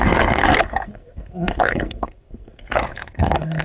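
Water sloshing and gurgling around an action camera held just under the surface, heard muffled through the water and housing. There is a loud churning rush in the first second, then shorter bubbling gurgles.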